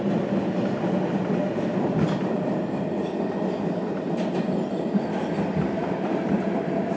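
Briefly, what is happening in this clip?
Inside a moving R142 subway car: steady rumble of steel wheels on rail with a few clicks from rail joints, under a whine that rises slowly in pitch over the first two-thirds as the train gathers speed on the express run.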